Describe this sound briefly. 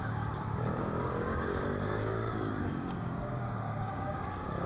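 Small racing engine heard onboard through a fast lap, its pitch climbing as it revs up and falling off again several times.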